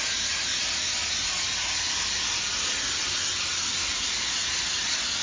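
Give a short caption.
DOFF superheated steam cleaner's lance jetting steam against algae- and moss-covered brickwork, a steady, loud hiss.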